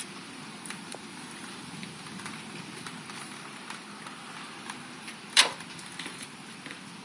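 Steady outdoor hiss with scattered sharp clicks and pops, the loudest about five seconds in.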